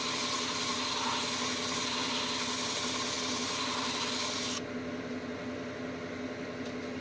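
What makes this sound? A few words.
wood lathe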